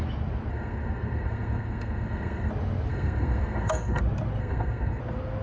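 Steady low outdoor rumble, with a sharp metallic click about four seconds in and two lighter clicks just after, from the metal gate-latch hardware being handled.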